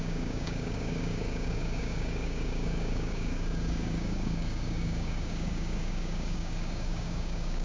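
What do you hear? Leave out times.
Helicopter engine and rotor noise heard from inside the cabin in flight: a loud, steady drone with a strong low hum.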